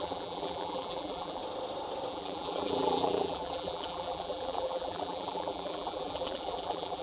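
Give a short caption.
Off-road dirt bike engine running under way on a rough trail.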